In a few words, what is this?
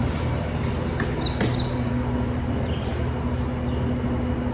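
ambience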